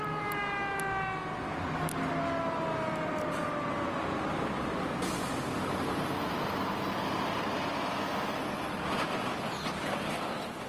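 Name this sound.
siren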